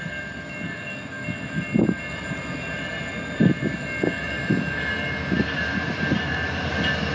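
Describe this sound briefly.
Two EMD SD40-2 diesel locomotives, each powered by a turbocharged 16-cylinder EMD 645 engine, approach and pass at close range. The sound grows steadily louder.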